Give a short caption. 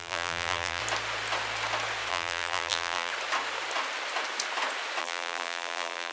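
Steady rain pattering on a caravan awning, with many separate drop hits.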